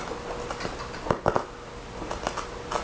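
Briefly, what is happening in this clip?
Scratchy, crackling static from a vintage 1970s Sansui stereo receiver as its volume knob is turned, in irregular pops and scrapes over a steady faint hum. This is the noisy volume control, the sign of a dirty volume potentiometer.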